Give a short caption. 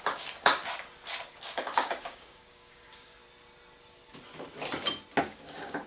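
Hand tools working on the moped's rusty metal parts in a run of short strokes.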